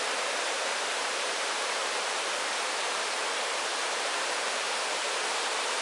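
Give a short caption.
Two-tiered waterfall pouring in a steady, even rush of water that never breaks or changes.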